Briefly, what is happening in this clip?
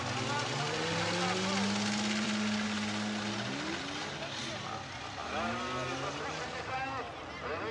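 Demolition derby car engines running and revving on the track under the talk and shouts of a crowd of spectators.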